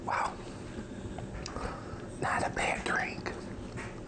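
A man sipping a drink from a glass with ice, up close to the microphone: a short slurp just after the start, then a louder run of slurping and mouth sounds from about two and a half to three and a half seconds in.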